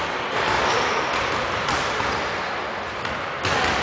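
A basketball bouncing on a hardwood gym floor during free-throw shooting, over the steady noise of the gym, with sudden louder moments about half a second in and near the end.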